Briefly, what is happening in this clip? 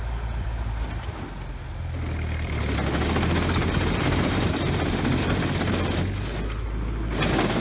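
A 1952 Ford 8N tractor's four-cylinder engine running steadily under the power-take-off load of a McCormick Deering reaper binder.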